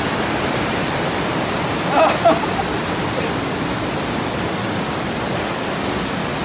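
Steady rushing of fast-flowing river water, with a person's short shout about two seconds in.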